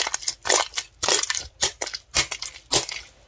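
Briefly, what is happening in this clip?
Clear glue slime being stirred and pulled by hand in a plastic container, making wet, sticky clicking and crackling squelches.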